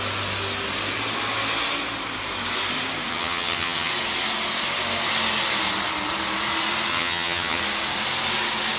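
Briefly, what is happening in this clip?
Modified pulling tractor's engine at full throttle while dragging a weight-transfer sled down the track.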